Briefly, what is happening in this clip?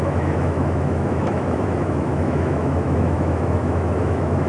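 Steady low engine drone of a ferry under way, heard from its open deck, mixed with an even rush of wind and water that does not let up.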